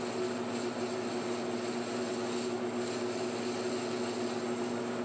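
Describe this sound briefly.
PM1236T metal lathe running steadily with a hum while its tool turns a titanium round bar.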